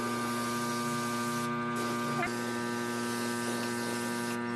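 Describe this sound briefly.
Steady electric hum with several even overtones, as from a running motor.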